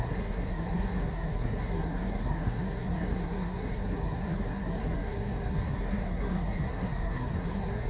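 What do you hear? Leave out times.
Steady hum of a building's ventilation system running.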